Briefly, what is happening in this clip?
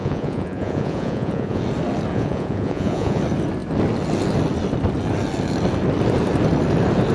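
Engine of a large-scale aerobatic RC model plane running during low, slow 3D manoeuvres, its note rising and falling a little with the throttle. Wind buffets the microphone throughout.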